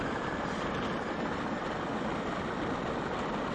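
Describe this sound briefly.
Radio-controlled car driving fast over a gravel path, heard from a camera mounted on the car: a dense rush of tyre-on-gravel noise.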